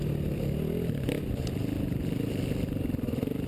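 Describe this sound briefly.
Dirt bike engine heard from on board the rider's own bike, running and revving up and down as it rides the trail.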